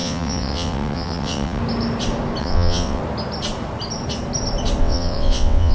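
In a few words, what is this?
chipmunk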